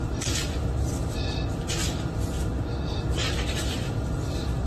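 Gloved hand pressing and patting panko bread crumbs onto a breaded grits patty in a plastic container: soft crumbly rustling, with four or so brief scratches over a low steady hum.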